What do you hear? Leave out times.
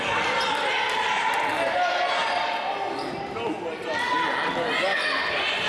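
Basketball bouncing on a hardwood gym floor, under near-constant shouting and calling voices, with the echo of a large gym.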